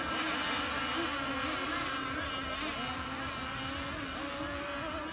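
Several radio-controlled racing boats running their engines flat out in a race. The pitches of the different engines overlap and rise and fall as the boats speed along and turn.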